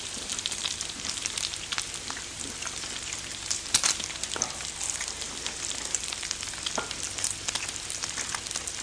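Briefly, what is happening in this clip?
Pork belly and garlic sizzling on a ridged grill plate, fat crackling and spitting steadily, with a few short louder sounds over it.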